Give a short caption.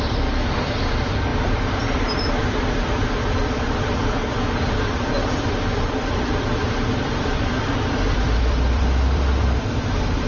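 A large six-wheel military cargo truck's diesel engine running with a low rumble.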